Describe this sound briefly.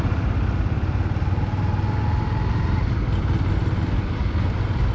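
A small Honda motorcycle's engine running steadily at low speed while it is ridden, with wind rumbling on the helmet-mounted microphone.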